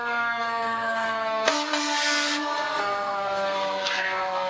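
Fire engine siren sounding one long tone that slowly falls in pitch as it winds down. About one and a half seconds in there is a click and a short burst of hiss.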